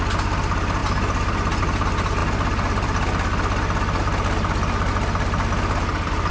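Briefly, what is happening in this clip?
Farm tractor's diesel engine running steadily at idle, a constant low pulsing beat.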